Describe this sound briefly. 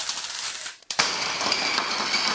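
A long chain of small plastic toy dominoes toppling one after another: a rapid, continuous clatter of many light clicks.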